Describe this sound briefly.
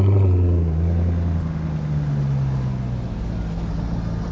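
Maserati GranTurismo's V8 engine running as the car drives past close by.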